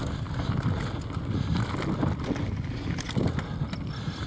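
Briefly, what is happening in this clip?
Wind rushing over a helmet camera's microphone, over the rumble of a mountain bike's tyres rolling on dirt and gravel at speed. Scattered sharp clicks run through it.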